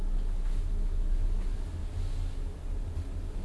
Düsseldorf, Eiskellerstrasse, Kunstakademie
Mittags an und in der Kunstakademie. Ein Gang durch den Eingangsbereich und das Foyer. Eine Fahrt mit Aufzug
soundmap nrw: social ambiences/ listen to the people - in & outdoor nearfield recordings
20 August 2008, ~09:00